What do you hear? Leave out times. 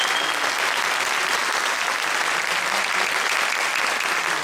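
A large concert-hall audience applauding.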